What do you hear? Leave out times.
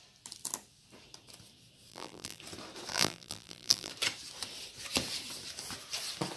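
Hands peeling a seal sticker off a cardboard lens box and pulling open its flaps.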